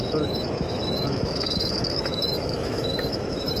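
Crickets chirping in a night chorus: a steady high trill with short, higher chirps repeating about twice a second.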